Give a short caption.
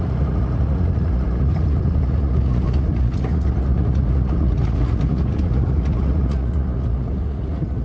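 Vehicle driving, its engine running steadily with scattered knocks and rattles.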